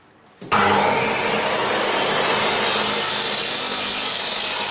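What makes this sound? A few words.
chop saw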